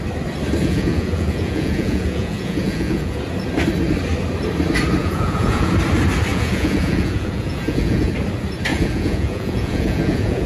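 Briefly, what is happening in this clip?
A freight train of loaded crude-oil tank cars rolling past: steel wheels on the rails give a steady, loud rumble with a rhythmic clickety-clack as the wheel sets pass.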